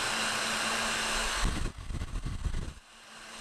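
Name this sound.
heat gun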